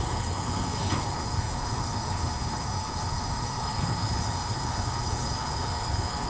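A steady hum with an even high-pitched whine above it, over a low rumble.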